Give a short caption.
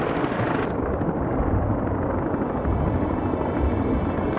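Hovering helicopter's rotors and engines heard close up from below, a loud steady rush of rotor noise and downwash over the water.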